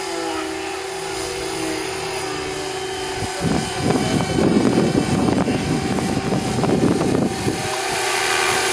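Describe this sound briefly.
SJM430 radio-controlled helicopter in flight, its rotor and motor making a steady whine. The whine grows louder as the helicopter comes down and in close.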